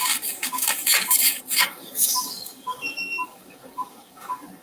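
Anaesthesia monitor beeping steadily with the pulse, about two short beeps a second. Loud irregular bursts of hissing noise cover the first two seconds or so.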